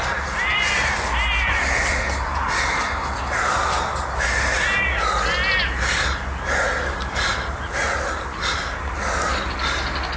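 Harsh bird calls in two pairs, about half a second in and again about four and a half seconds in, over a steady low rumble.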